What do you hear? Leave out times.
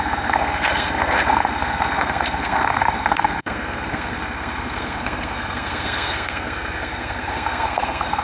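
Tractor engine running steadily.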